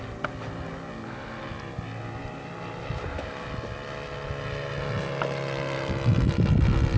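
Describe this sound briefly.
Distant drone of a radio-controlled Spitfire's Magnum .53 four-stroke glow engine in flight, steady with slight shifts in pitch.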